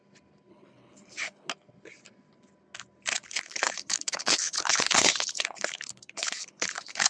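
Trading-card pack wrappers crinkling and crackling as they are handled and crushed, a dense run starting about three seconds in after a few light clicks.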